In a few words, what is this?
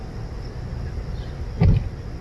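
outdoor ambience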